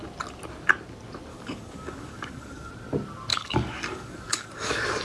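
Close-miked chewing of a steamed buffalo-meat momo: scattered wet mouth clicks and smacks, with a short noisy rush near the end.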